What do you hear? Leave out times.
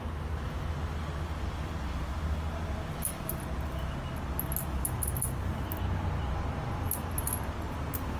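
Small bits of tool steel and saw-blade slivers clinking against each other and against a stainless steel tube as they are handled and packed into it: scattered light clicks.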